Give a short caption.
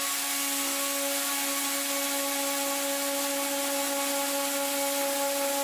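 Small rotary tool running at a steady pitch, cutting a V groove along a crack in a polypropylene headlight housing tab.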